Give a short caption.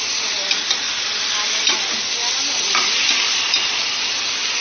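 Raw chicken pieces sautéing with onion and garlic in oil in a pot, sizzling steadily.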